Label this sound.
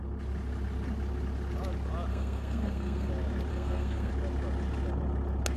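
vehicle engine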